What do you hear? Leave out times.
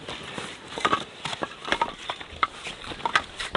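Firewood being knocked down into smaller pieces for kindling.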